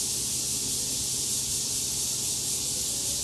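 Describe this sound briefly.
Steady high-pitched hiss with a faint low hum underneath, even throughout, with no distinct cutting or sliding strokes standing out.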